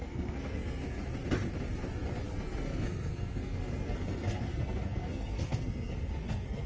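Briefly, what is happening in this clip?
Heavy earthmoving machinery working.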